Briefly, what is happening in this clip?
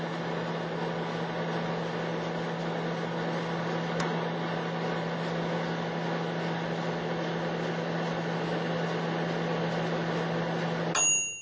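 Steady droning hum with a strong low note and many held higher tones, unchanging throughout.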